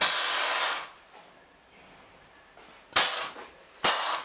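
Compressed air venting from the electro-pneumatic valves of a pipeline pigging line as the pig-launch sequence starts: first a hiss of just under a second, then two short sharp blasts of air about a second apart.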